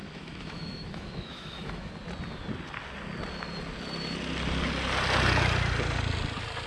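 A vehicle engine running on the move, with wind noise; the sound swells louder about four to six seconds in.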